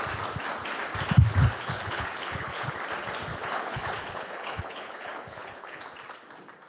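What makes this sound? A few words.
applause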